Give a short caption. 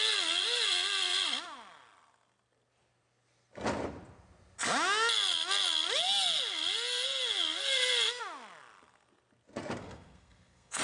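Pneumatic grinder with a small abrasive disc grinding off the heads of the brass bolts that hold the ring gear to a 1926 Ford Model T flywheel.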